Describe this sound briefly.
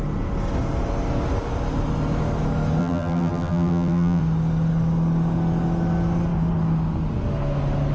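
BMW 318ti Cup race car's four-cylinder engine running hard at high, nearly steady revs.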